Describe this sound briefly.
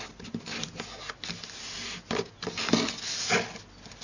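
A sheet of origami paper being folded by hand on a tabletop: irregular rustling and crinkling as the paper is turned, with scraping as creases are pressed flat with the fingers.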